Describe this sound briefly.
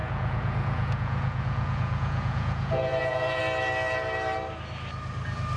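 Norfolk Southern diesel freight locomotives approaching a grade crossing, sounding their horn in two long blasts, the crossing warning, over the low rumble of the diesel engines.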